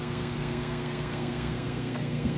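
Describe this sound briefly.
Steady rain falling, with scattered drops ticking sharply, over a steady low hum.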